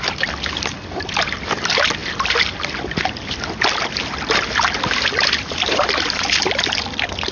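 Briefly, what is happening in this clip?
A long-handled dip net being jabbed and swept through waterside grass and willow stems in shallow water: irregular splashing, sloshing and rustling, easing off after a while.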